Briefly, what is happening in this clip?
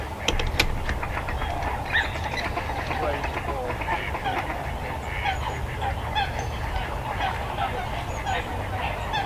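A dense chorus of many wetland birds calling together, an unbroken stream of short overlapping calls, with a few sharp clicks scattered through it.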